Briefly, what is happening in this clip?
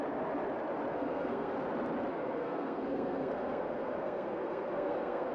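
Steady roar of hurricane-force wind and driving rain.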